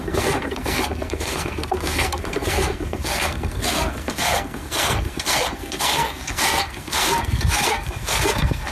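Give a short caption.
Bull-driven gear and shaft working a toka chaff cutter.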